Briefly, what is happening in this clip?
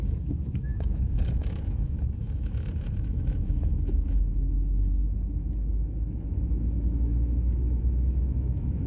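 Car driving, its engine and tyres making a steady low rumble with small rattles now and then.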